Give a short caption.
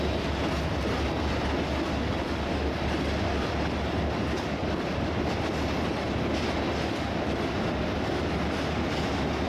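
Freight train of tank wagons rolling past steadily, the wheels clattering over the rail joints.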